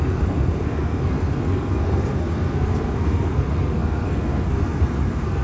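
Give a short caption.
Steady in-flight cabin noise of a CRJ-900 regional jet on its approach: a constant low rumble of airflow and the two rear-mounted turbofan engines, heard from inside the cabin.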